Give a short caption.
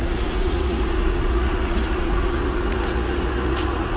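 Heard inside the cab of a CSX GE ET44AH diesel-electric locomotive: a steady low diesel-engine rumble.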